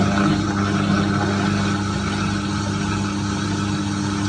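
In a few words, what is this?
washing machine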